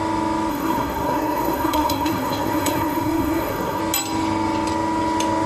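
Steady electrical hum from a stainless steel tube coiling machine standing powered on, with a few faint ticks and one sharp metallic clink about four seconds in as the steel tube is handled in the machine.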